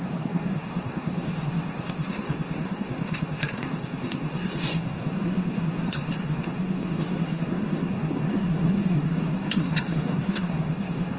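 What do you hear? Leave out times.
Scattered light metal clinks and taps of tools on a car's front hub and brake.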